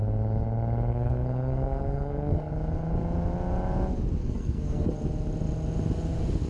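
Nissan 370Z's 3.7-litre V6 through a Cobra Sport centre and rear-section exhaust, pulling hard with its note rising steadily. About halfway through the note drops sharply and the engine runs on more quietly, then fades under wind and road noise near the end.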